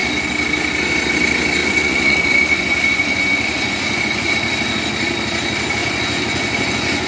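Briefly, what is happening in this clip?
Single-cylinder diesel engine of a homemade grass-cutting machine running steadily with a fast, even beat. It drives a belt-driven rotary mower deck through grass, and a steady high whine sits over the engine.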